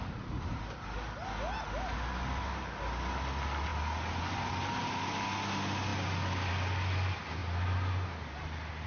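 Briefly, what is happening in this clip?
MCI D4500 coach's diesel engine pulling away and driving close past, its low note building and growing louder.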